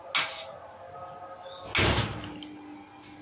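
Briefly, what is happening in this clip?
Metal spoon clinking against a steel plate as meat broth is spooned over bread pieces.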